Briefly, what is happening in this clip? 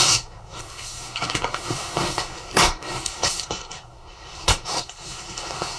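A blade slitting the packing tape along the seam of a cardboard shipping box.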